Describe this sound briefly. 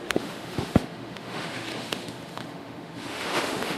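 A kitten suckling and kneading a comforter close to the microphone: crackling rustles of fabric and fur.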